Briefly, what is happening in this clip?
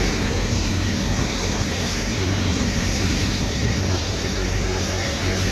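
Steady running machinery: an even hiss over a constant low hum, unchanging throughout, from the chamber's air-supply and cooling equipment.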